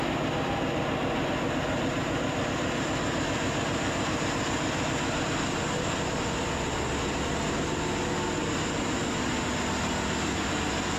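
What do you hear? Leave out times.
Ship's engine room machinery running: a loud, steady diesel-engine drone with constant hum tones.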